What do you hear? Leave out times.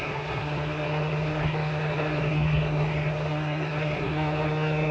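Light propeller aircraft's engine and propeller humming steadily.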